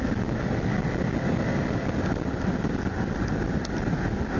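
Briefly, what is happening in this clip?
Car engine running hard under load, with steady road and wind noise.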